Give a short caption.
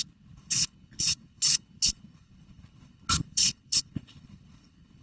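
Homemade servo-driven CNC pen machine dotting paper.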